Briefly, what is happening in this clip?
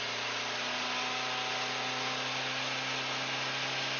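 A boat's outboard motor speeding up.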